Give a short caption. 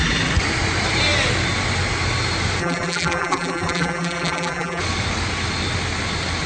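Hino truck's diesel engine idling steadily.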